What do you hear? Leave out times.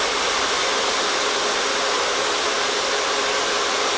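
Wood-Mizer LT50 band sawmill running and sawing through a log: a loud, steady rush of the blade cutting over the mill's motor.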